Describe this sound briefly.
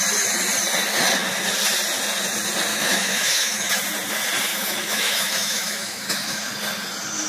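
Dental drill whining high and steady over the hiss of the chairside suction.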